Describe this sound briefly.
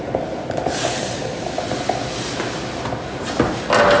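Standing garment steamer running with a steady hum and a faint crackle of boiling water.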